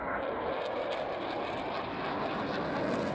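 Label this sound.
jet aircraft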